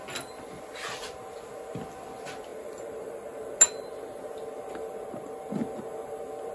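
Small handling clicks and one sharp metallic click with a brief high ring, a little under four seconds in, as a Z-probe lead and its RCA plugs are handled and plugged into a CNC control box's probe jack. A steady hum runs underneath.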